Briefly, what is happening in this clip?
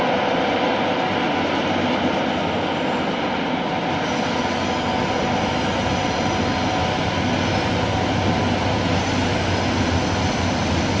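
BNSF freight train's diesel locomotives coming out of the Cascade Tunnel and passing close, engines running hard with a steady whining hum.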